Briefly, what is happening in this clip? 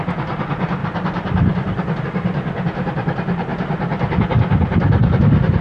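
GWR 2800 class 2-8-0 steam locomotive 2857 working a passenger train past, its running noise and exhaust growing gradually louder as it nears.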